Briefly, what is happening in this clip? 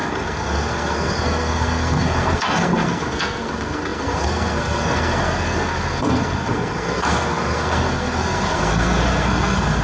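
Side-loading garbage truck's diesel engine running, swelling in spells as it works the lifting arm.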